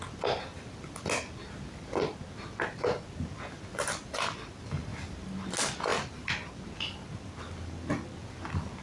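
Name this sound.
slime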